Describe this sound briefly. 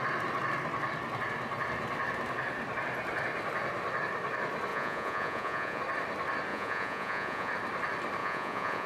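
O gauge model steam locomotive and its cars running on three-rail track, heard close up from a flatcar in the train: a steady rolling and motor running noise with a fast, even ripple, unchanging throughout.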